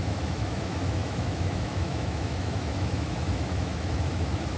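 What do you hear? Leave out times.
Steady rushing of a mountain river's flowing water, an even noise with a low rumble and no breaks.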